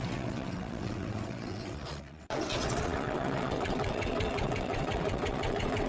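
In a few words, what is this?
engine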